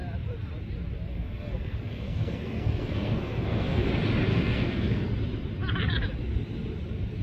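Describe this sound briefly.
Small waves washing onto a sandy beach.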